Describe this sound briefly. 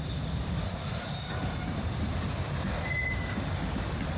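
Freight cars, including auto racks, rolling slowly past on a curve with a steady low rumble of wheels on rail, as the wheel flanges squeal.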